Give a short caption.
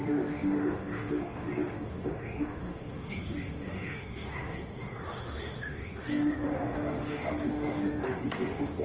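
Night insects, crickets, chirring steadily in a high, even band.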